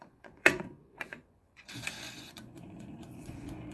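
A few sharp clicks, the loudest about two-thirds of a second in, then about two seconds in a halogen convection oven's fan starts up, a steady whir rising in pitch as it spins up.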